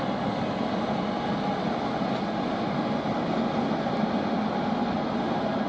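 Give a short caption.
Indian Railways WAG-9 electric freight locomotive hauling freight wagons past, with rolling wheel noise and a steady mid-pitched whine that both grow louder as it draws level.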